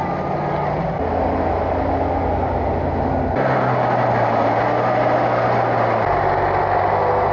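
Off-road 4x4 engines running under load as the vehicles wade through deep water, with water washing and splashing around them. The engine note and the splashing change abruptly several times as one vehicle's sound gives way to another's.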